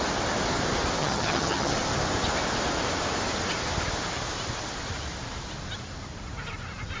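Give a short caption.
Gentle surf washing onto a flat sandy beach.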